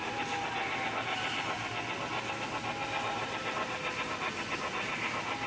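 HO-scale model of a Norfolk & Western Y6b steam locomotive running along the track with its passenger cars, a steady mechanical running sound.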